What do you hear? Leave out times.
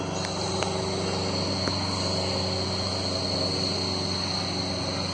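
A radio-controlled Viper model jet flying in the distance.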